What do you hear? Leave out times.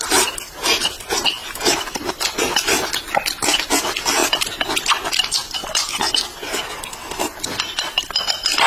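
Close-miked eating sounds: rapid, irregular wet clicks and smacks of chewing and slurping food eaten from a bowl with chopsticks.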